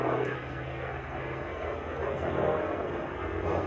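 Hawker Fury ISS's original Bristol Centaurus 18-cylinder sleeve-valve radial engine droning steadily as the fighter flies overhead, with propeller noise, growing slightly louder near the end.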